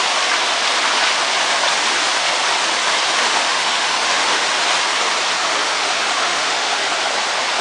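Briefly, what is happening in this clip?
Small waterfall splashing into a pond: a steady rushing hiss of falling water.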